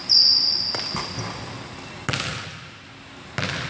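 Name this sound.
basketball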